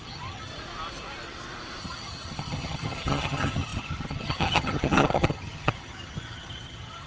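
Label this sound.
amusement park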